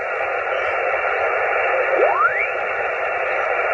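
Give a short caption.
Yaesu FT-897 transceiver receiving 40 m lower sideband while its main tuning dial is turned: steady band hiss.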